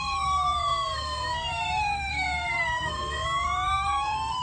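Police escort sirens wailing. At least two sirens sound at once out of step, each slowly rising and falling over a few seconds, over a steady low rumble.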